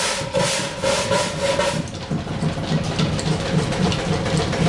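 Shop steam engine starting up to drive the line shaft: a loud hiss of steam with puffs for the first two seconds, then settling into quieter, steady rhythmic running with light ticking.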